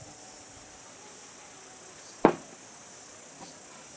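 Steady high-pitched hum of insects, with one sharp knock a little under two and a half seconds in.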